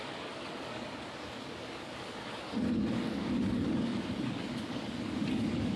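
Steady hiss of rain, then a loud rumble of thunder breaks in suddenly about three seconds in and keeps going, swelling twice.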